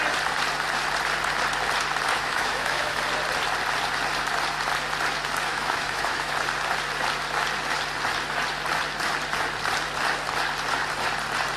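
Large hall audience applauding steadily, a dense, even clapping that goes on without a break.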